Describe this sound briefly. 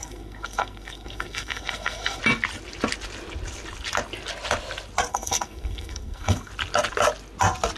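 Metal spoon clinking and scraping against a stainless steel mixing bowl while vermicelli and seafood salad are tossed. The clinks come irregularly, with a few sharper knocks.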